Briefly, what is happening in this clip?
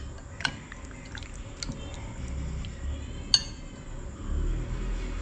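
A metal spoon stirring sauce-coated chicken wings in a glass bowl: wet squelching, with three sharp clinks of the spoon against the glass.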